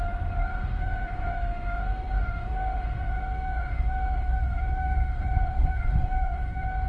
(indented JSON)
{
  "title": "Zhuangjing Rd., Neili, Zhongli City - Train traveling through",
  "date": "2013-09-16 12:38:00",
  "description": "Train traveling through, Sony PCM D50 + Soundman OKM II",
  "latitude": "24.97",
  "longitude": "121.25",
  "altitude": "120",
  "timezone": "Asia/Taipei"
}